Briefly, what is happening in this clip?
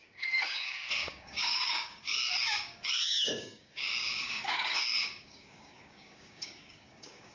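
Pet parrots calling.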